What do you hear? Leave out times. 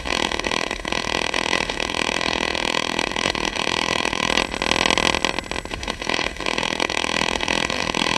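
Passenger train running along the line, heard from inside the carriage: a steady rumble of wheels on rails with frequent irregular knocks and clicks.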